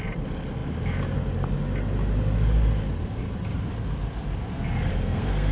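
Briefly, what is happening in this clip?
Car engine running at low speed with tyre and road noise, heard from inside the cabin: a steady low hum.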